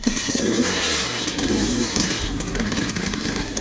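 Yamaha YZ250 two-stroke dirt bike engine revving hard as the bike pulls away, the pitch climbing and dropping several times as the rider opens and closes the throttle.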